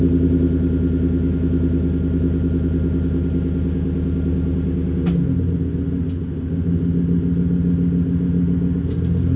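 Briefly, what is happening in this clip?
Chevrolet Silverado pickup engine idling through a large aftermarket exhaust tip, a steady low pulsing rumble.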